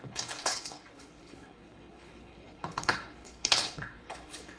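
Light clicks and taps of plastic measuring spoons against a spice jar and bowl as onion powder is spooned into a bowl of mixed spices: a cluster of clicks near the start and another in the second half.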